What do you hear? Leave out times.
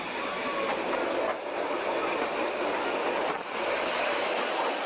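Narrow-gauge train running, heard from an open passenger carriage as it passes through a tunnel: a steady rattling rumble of wheels on rail with a few knocks.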